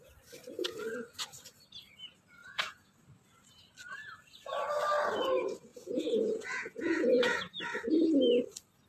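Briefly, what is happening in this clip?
Fantail pigeons cooing in repeated low bouts.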